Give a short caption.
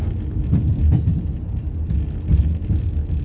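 Inside an LVS-86K articulated tram moving along the track: the steady low rumble of its wheels and running gear on the rails.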